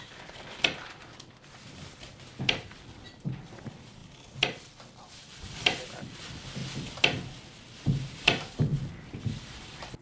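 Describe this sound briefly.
Kitchen knives knocking on cutting boards as vegetables are sliced.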